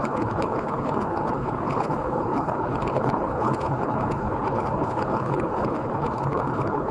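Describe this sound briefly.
Steady road and engine noise inside a car cruising at motorway speed, with faint irregular ticking over it.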